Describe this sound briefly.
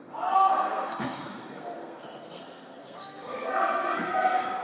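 A basketball game on a hardwood gym floor.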